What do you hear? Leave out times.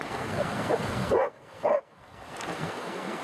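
Shallow river running over a gravel riffle: a steady rush of water.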